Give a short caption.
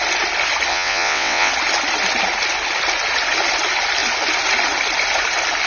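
Small muddy stream flowing steadily, the water churning and bubbling into white froth as it rushes past. An even, unbroken wash of moving water.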